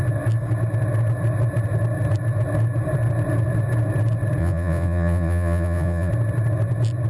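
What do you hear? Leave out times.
Loud, steady rumble of wind and road noise on the microphone of a camera riding along on a racing bicycle at speed.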